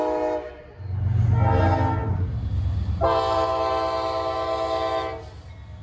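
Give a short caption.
Diesel freight locomotive air horn sounding a series of blasts.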